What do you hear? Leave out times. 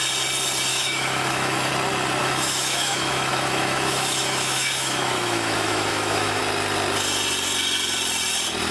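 Troy-Bilt four-stroke sidewalk edger, refitted as a small stump grinder, running hard as its blade grinds down a tree root.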